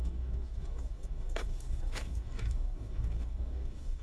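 Mitsubishi Triton ute driving slowly along a wet, bumpy dirt track, heard from inside the cab as a steady low rumble, with a few sharp clicks and rattles, the loudest about a second and a half and two seconds in.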